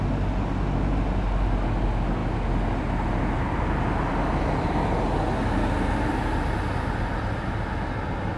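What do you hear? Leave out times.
A motor engine running steadily.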